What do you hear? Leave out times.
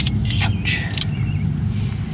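Light metallic clicks and scrapes from pliers being handled at the tie rod end, over a steady low rumble.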